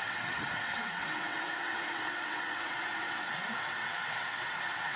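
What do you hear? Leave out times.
CNC router spindle running at high speed while its small bit mills isolation tracks into a copper-clad PCB blank, a steady high-pitched whine with cutting noise. Lower steady notes from the stepper motors come and go as the axes move the bit along the tracks.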